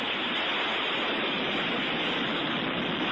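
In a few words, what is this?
static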